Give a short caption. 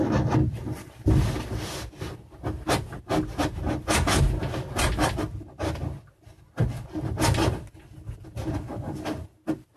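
Gloved hand pushing and rubbing against the inside of a cargo carrier's shell, which has been warmed to pop a dent out. The sounds are irregular scuffs and knocks that stop and start in short runs.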